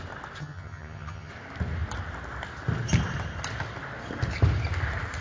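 Table tennis rally: the ball clicks off the bats and the table in quick, uneven succession, mixed with dull thuds, the loudest about four and a half seconds in. The thuds fit the players' footwork on the court floor.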